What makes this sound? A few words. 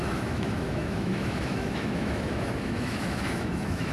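freight train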